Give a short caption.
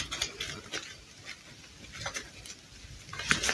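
Irregular rustling and light clicks as hands dress a plastic fashion doll, its cloth dress rubbing and its stiff limbs tapping.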